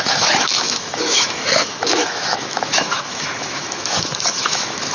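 Two dogs, a large brindle dog and a small white terrier-type dog, play-wrestling on grass: a few short, sharp dog sounds and scuffles in the first two seconds, then fainter scattered ones.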